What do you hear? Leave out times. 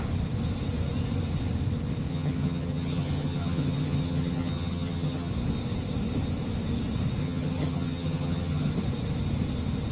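Steady running rumble of an Alstom Movia R151 metro train, heard from inside the carriage as it runs into a station and comes to a stop.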